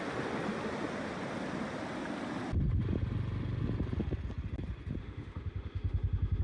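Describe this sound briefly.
Steady rushing of a fast, swollen river for most of the time.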